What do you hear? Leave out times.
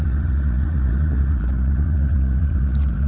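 Sports car engines idling.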